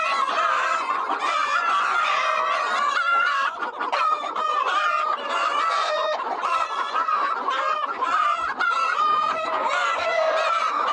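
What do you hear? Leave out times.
A flock of chickens clucking, with a rooster crowing.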